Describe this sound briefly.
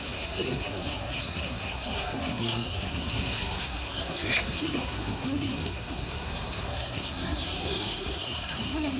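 Near-quiet outdoor ambience of faint bird calls.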